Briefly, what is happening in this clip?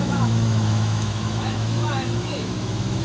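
Several vehicle engines running and revving, their pitch rising and falling slowly.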